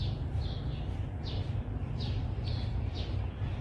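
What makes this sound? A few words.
bird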